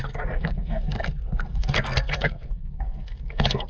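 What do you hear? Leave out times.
Lake water sloshing and gurgling around a half-submerged camera at a boat's side, with a low steady rumble and many irregular small splashes.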